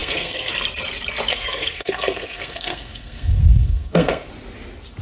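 Water poured in a stream into a stainless steel Instant Pot inner pot full of pork bones, splashing as it fills toward the Max line. The pouring stops about three seconds in, followed by a low rumble and a sharp knock.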